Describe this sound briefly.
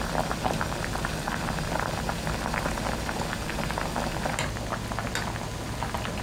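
Zucchini gochujang stew boiling hard in a stainless steel pot: a steady bubbling with many small pops as the broth churns.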